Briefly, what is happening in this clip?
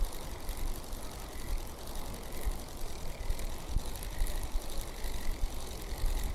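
Wind buffeting the microphone: a gusty low rumble.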